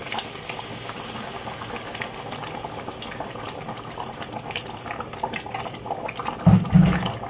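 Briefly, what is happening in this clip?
Leek, carrot and paprika frying in a pan with a little water just added, sizzling and bubbling with a dense steady crackle.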